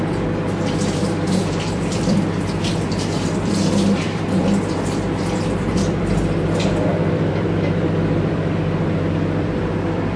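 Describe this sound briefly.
Microwave oven running with a steady hum, with scattered light crackles and ticks from the pani puris puffing inside.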